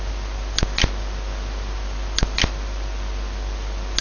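Computer mouse button clicking: three quick double clicks, each pair about a second and a half after the last, over a steady low hum.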